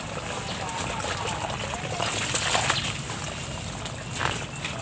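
Footsteps rustling through dry leaf litter, with faint running water from a garden hose and a steady high-pitched whine.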